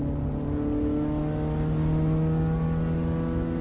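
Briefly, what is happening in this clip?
Spec Miata's four-cylinder engine running hard on track. Its note climbs with acceleration and drops back at gear changes and lifts, several times over.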